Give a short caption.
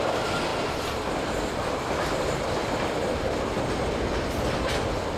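A KiwiRail freight train passing close by.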